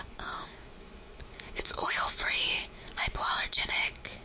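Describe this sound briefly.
A woman whispering close to the microphone in short phrases.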